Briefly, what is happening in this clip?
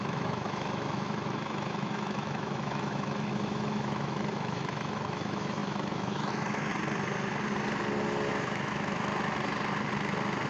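Air ambulance helicopter's turbine engines and main rotor running steadily on the ground just before lift-off.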